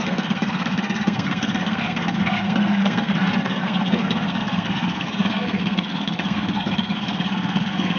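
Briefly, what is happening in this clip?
Fishing boat's engine running steadily.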